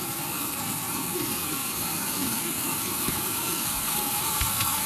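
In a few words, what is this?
miniature train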